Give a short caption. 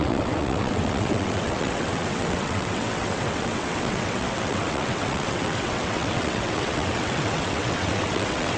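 Mountain creek rushing and tumbling over boulders in small whitewater cascades.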